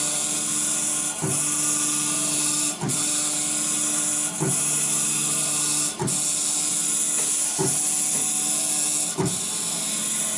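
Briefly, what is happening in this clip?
High-speed spindle of an IC polishing machine grinding down the top of a chip, a steady high whine and hiss.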